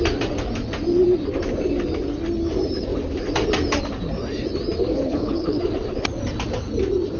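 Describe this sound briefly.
Domestic pigeons cooing repeatedly, several calls overlapping, with a few sharp clicks scattered through.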